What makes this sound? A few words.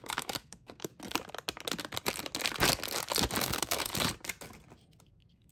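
candy wrapper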